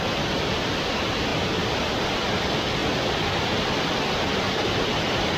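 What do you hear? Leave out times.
Waterfall and the stream running over rock slabs toward its drop: a steady rush of water that grows slightly louder.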